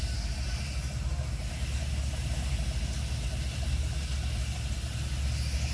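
Steady low rumble of classic Chevrolet convertibles' V8 engines idling and rolling slowly at low speed.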